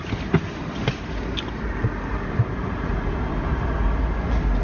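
Low steady rumble of a car and outdoor noise coming in through an open car window, getting louder after about a second, with a few light clicks and knocks near the start.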